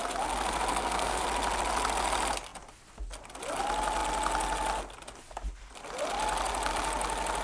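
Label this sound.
sewing machine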